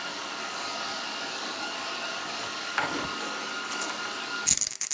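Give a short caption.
Power-tool metalwork on a car's steel quarter panel: a steady whine with crackle.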